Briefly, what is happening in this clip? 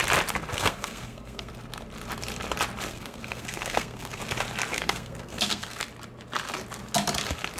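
Plastic packaging crinkling and rustling as it is handled: clear plastic sleeves of nail stickers and a padded bubble-mailer envelope, in irregular rustles throughout.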